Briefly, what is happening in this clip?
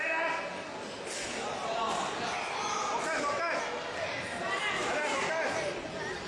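Squash rally.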